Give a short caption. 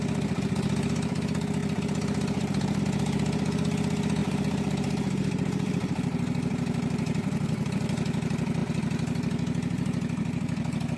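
18 hp Kawasaki V-twin engine of a Husqvarna riding mower running steadily at close range, freshly started on new gas after being completely submerged in a pond, with water in its gas and oil.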